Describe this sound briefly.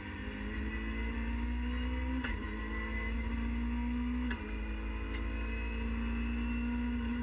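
Racing car's engine heard from inside the cockpit, accelerating at full throttle.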